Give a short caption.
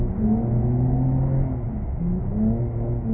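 BMW 330's straight-six engine heard from inside the cabin while drifting, the revs rising and falling over and over as the throttle is worked, with a few short stretches held steady.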